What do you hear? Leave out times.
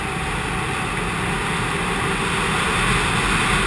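A TVS Apache RTR 180's single-cylinder four-stroke engine running while the motorcycle rides along, heard through steady wind noise on the microphone.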